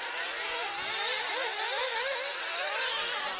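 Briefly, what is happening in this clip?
Several 1/8-scale nitro buggies' small two-stroke glow engines buzzing at high revs. Their overlapping pitches rise and fall continually as the cars accelerate and brake around the track.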